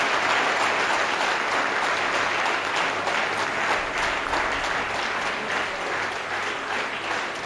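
Crowd applauding: many people clapping, the applause slowly dying away.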